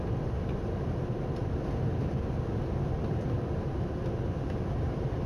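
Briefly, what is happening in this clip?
Steady running noise of a Tokyu Oimachi Line electric commuter train, heard from inside the car as it travels at speed: a constant low rumble of the wheels on the rails, with no let-up.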